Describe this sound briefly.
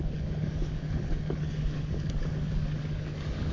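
Heavy wind buffeting the microphone over choppy sea, with a steady low hum running underneath.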